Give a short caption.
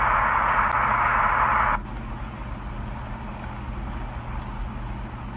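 Heavy rain pouring down with a loud, steady hiss.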